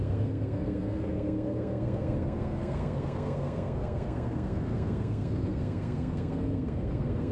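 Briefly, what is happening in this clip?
IMCA Modified race car's V8 engine heard from inside the cockpit, running loud, its pitch rising and falling with the throttle.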